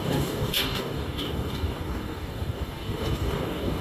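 Steady background street noise with passing traffic, and one sharp clink about three-quarters of a second in as the spoon knocks the ceramic dessert bowl.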